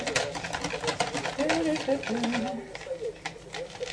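Whisk beating thin pancake batter in a bowl: rapid, rhythmic clicks of the wires against the bowl's side that thin out about three seconds in.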